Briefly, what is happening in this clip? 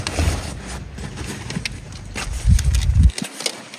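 Camera gear being packed into a padded camera backpack: scattered knocks, clicks and fabric rustles as a lens is handled and set into the bag's compartments.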